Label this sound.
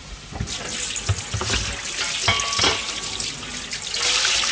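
water tap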